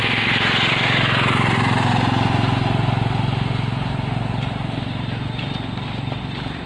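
A motorcycle passes close by, its engine loudest about a second or two in, then fading as it rides off down the road.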